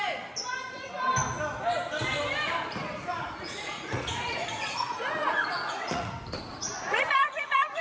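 Basketball bouncing on a gym floor in a few dull thumps, under shouting voices echoing in a large hall.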